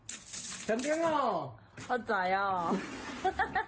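A pile of NT$50 coins clinking and rattling inside a cut-open plastic water jug as a hand rummages through them, in two bursts: at the start and about three seconds in. A man's voice calls out between them.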